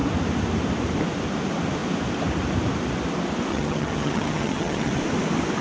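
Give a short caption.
Steady rushing of fast-flowing river water.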